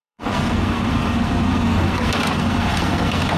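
Diesel engine of a demolition excavator running steadily, with a few light knocks of debris near the middle.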